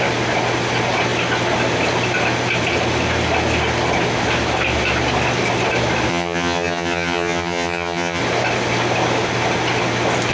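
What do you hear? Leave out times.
Aquarium air bubbles rising and popping at the water's surface, a steady fizzing crackle of many tiny clicks, over a constant low hum from the tank's pump.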